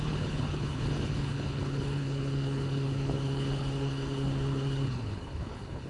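Motorcycle engine running at a steady cruise, with wind noise on the microphone. The engine note sinks slightly, then drops away and fades about five seconds in.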